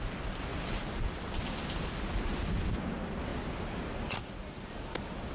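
Two sharp snaps from an airsoft DMR firing, a little under a second apart, over steady wind noise on the microphone.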